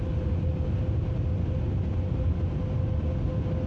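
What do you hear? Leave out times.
Car wash air dryers blowing on a van, heard from inside the cabin.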